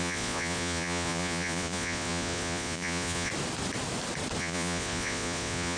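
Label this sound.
phone keyboard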